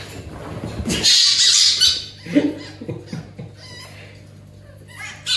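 Cockatoo squawking harshly: a loud double screech about a second in, and a shorter one near the end.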